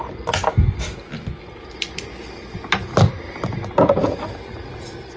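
A handful of sharp clicks and light knocks, spread out with quiet between: a desk lamp's inline cord switch being clicked off and a folding knife handled on a wooden desk.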